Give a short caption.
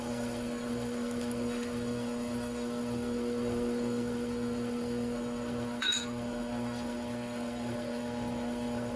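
Oil sizzling faintly in a stainless pan as breaded sweet potato fries deep-fry, under a steady electrical hum. A few light clicks of metal tongs against the pan are scattered through.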